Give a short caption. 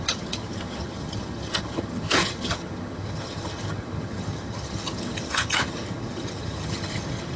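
Bubble wrap being pulled open by hand around a small box: scattered sharp crackles and snaps of the plastic.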